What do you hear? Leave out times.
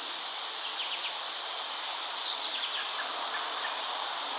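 Steady high-pitched drone of crickets and other insects.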